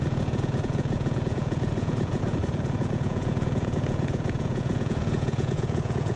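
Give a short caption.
Dirt bike engines running steadily at low speed, close to the microphone, with no clear revving.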